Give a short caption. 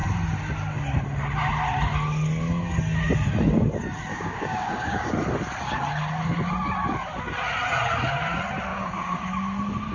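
A drifting car's engine revving up and down again and again as the throttle is worked, with tyres squealing in long wavering squeals as it slides through the corners.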